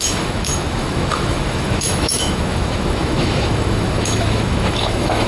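Short metallic clinks of a dog's collar tags, several light jingles at irregular intervals as the dog moves about, over quiet room tone.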